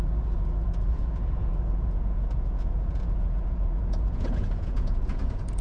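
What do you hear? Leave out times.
Heavy truck driving on the road.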